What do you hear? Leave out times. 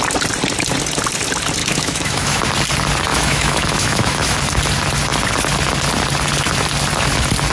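Heavy rain falling steadily, with many separate drops splashing close by.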